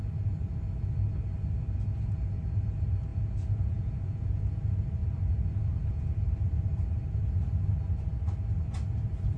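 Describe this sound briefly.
Steady low rumble inside the cabin of a Boeing 787-9 rolling on the ground at night, engines and wheels at taxi.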